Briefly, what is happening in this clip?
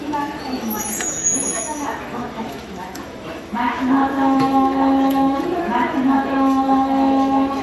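Electric passenger train pulling into a station platform, its wheels clacking over rail joints and its brakes squealing high as it slows to a stop.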